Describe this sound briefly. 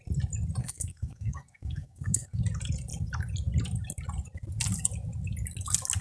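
Water dripping and splashing as a wet fishing net is hauled in over the side of a wooden boat, over a low rumble that comes and goes.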